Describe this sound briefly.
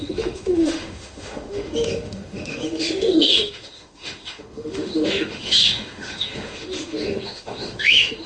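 Fantail pigeons cooing over and over in low, rolling phrases, with high chirps from other birds mixed in and now and then a flutter of wings.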